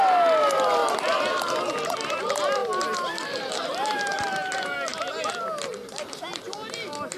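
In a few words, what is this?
cheering crowd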